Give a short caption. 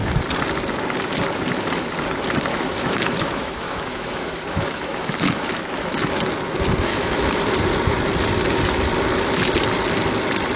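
Bicycle riding along a lane: steady tyre rolling noise and wind on the microphone, with a few light knocks and rattles over the surface.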